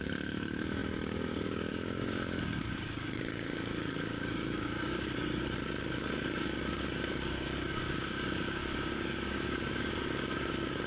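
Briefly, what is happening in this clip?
Sport ATV engine, a Honda TRX450, running under the rider along a dirt trail, its steady drone broken by throttle surges.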